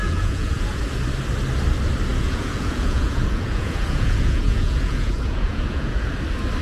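City street traffic: cars passing on a boulevard as a steady low rumble, swelling briefly about four to five seconds in.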